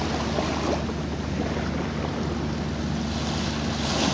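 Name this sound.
waves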